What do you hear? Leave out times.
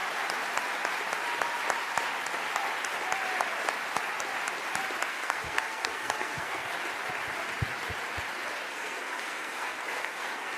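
Large indoor audience applauding.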